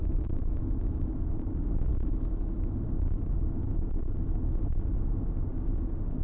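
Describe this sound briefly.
Steady road and engine noise inside a moving car's cabin: a continuous low rumble with a steady hum.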